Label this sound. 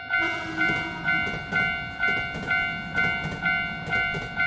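railroad crossing bell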